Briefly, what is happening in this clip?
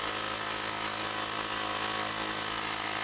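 A 12-volt 300 psi portable tyre-inflator air compressor running steadily, pumping air into a balloon.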